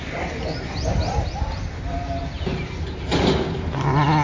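Rural outdoor ambience: small birds chirping, with a short farm-animal call near the end.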